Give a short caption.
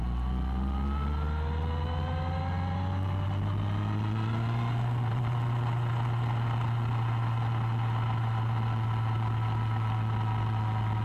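Suzuki Bandit 1200's inline-four engine under way at steady revs.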